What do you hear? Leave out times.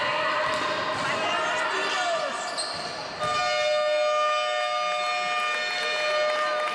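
Basketball game in a large gym: the ball bouncing on the wooden court, shoes squeaking, and players and coaches calling out, all with hall echo.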